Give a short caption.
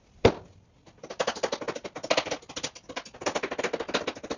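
Plywood shipping crate being pried apart with a hand tool, its stapled and screwed side panels worked loose: scattered sharp knocks and thuds.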